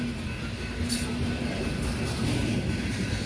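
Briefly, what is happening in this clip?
A coal train of loaded and empty freight cars rolling steadily past: a continuous rumble of steel wheels on rail with a constant low hum, holding level the whole time.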